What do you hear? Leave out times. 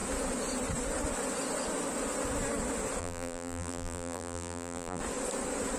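Honey bees buzzing steadily in an open hive as a frame covered in bees is lifted out, with a few faint clicks.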